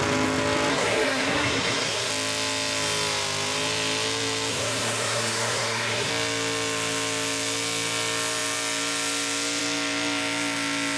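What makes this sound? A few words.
truck engine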